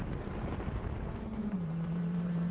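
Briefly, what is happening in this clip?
Onboard sound of a classic Formula Ford's 1600 cc Ford Kent four-cylinder engine at high revs, the note climbing steadily through the gears with wind noise.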